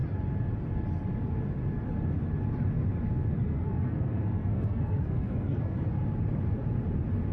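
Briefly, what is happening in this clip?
Airliner cabin noise in flight.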